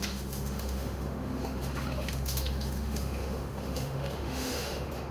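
Water at a bathroom sink: a running tap with splashing and dripping as water is scooped and rinsed after a shave. It dies down near the end.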